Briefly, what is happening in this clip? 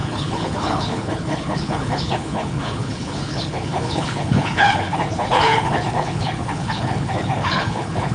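Chickens clucking steadily in a rapid chatter, with several louder calls standing out.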